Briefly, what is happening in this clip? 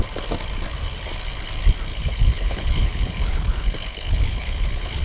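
Carbon gravel bike ridden over dirt forest singletrack: tyres rolling over dirt, leaves and roots, with the bike rattling and wind rushing on the microphone.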